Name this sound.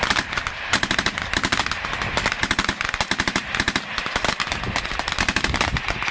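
gunfire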